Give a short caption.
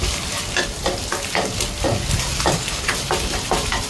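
Beaten eggs frying in hot oil in a pan, sizzling as a spatula stirs them, with frequent quick scrapes and clicks of the utensil against the pan.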